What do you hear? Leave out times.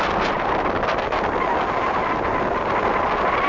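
Wind buffeting the microphone, a loud steady rush, with faint thin whistle-like tones coming and going.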